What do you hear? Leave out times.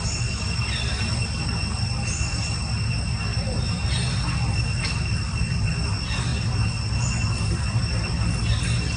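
Steady high insect drone at several fixed pitches over a low rumble, with small faint chirps scattered through.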